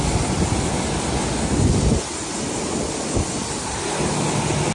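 Tractor-driven grinder-mixer running, a loud, steady rushing noise; the deep rumble under it thins out about two seconds in.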